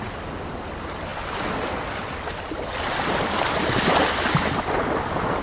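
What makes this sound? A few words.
ocean waves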